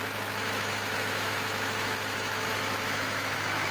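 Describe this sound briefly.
Freshly overhauled tractor diesel engine running steadily under a load test.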